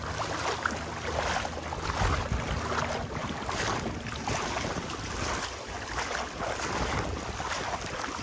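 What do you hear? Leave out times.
A boat engine running steadily over splashing water and wind on the microphone.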